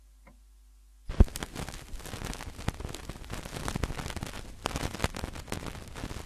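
Stylus touching down on a spinning 12-inch vinyl record with a thump about one and a half seconds in, then the run-in groove crackling with surface noise and pops. Before the touchdown, near silence with a few faint clicks.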